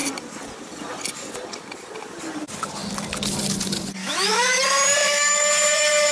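Electric orbital sander starting up past the middle, its whine rising in pitch and then running steadily at speed. Before it starts there are only faint handling clicks.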